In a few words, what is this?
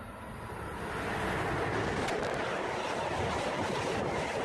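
train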